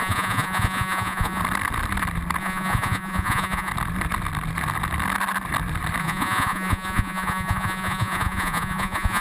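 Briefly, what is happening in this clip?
Yamaha Banshee ATV's two-stroke twin-cylinder engine running under way, its pitch rising and falling with the throttle, dropping briefly a few times when the throttle is shut.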